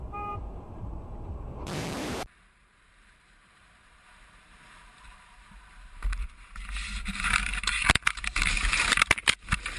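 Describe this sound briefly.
Steady traffic rumble heard from inside a car.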